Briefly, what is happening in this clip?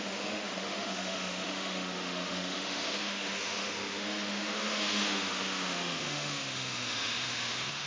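Modified pulling tractor's engine running at high revs under full load as it drags a weight-transfer sled.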